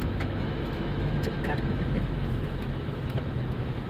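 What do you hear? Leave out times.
Car driving on a smooth asphalt road, heard from inside the cabin: a steady low rumble of engine and tyres.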